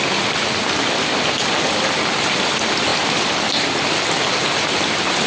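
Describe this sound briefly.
Heavy rain falling steadily onto floodwater and garden foliage: an even hiss of rain with many small, sharp drop hits scattered through it.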